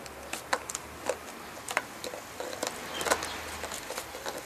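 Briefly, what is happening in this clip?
Shiba Inu gnawing a clear plastic PET bottle, its teeth working at the neck and cap: irregular crackling clicks and crinkles of the thin plastic.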